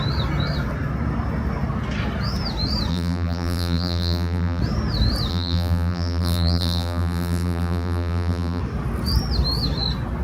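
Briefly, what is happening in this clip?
A small songbird chirping over and over, short quick rising-and-falling notes in runs of several, with a few brief pauses, over a steady low background rumble.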